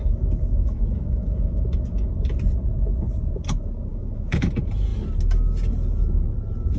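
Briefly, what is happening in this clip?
Steady low rumble of a car driving, heard from inside the cabin, with scattered small clicks and knocks.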